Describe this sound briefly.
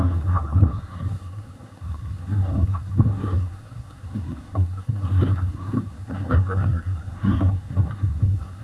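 Irregular knocking, rustling and splashing as a fine-mesh net holding tuna is hauled by hand over the gunwale of a small wooden outrigger boat. The fish are pulled free of the mesh onto the deck.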